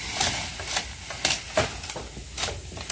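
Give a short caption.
Dry twigs and leaves crackling and snapping in irregular bursts as people push through dense brush.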